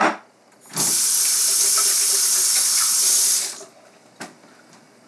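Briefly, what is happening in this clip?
Dishes knocking and clinking in a kitchen sink, a string of sharp clatters.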